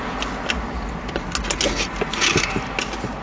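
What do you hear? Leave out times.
Eating with a white plastic spoon from a foam takeout container: scattered sharp clicks and light scrapes and rustles, over a steady low hum in the car cabin.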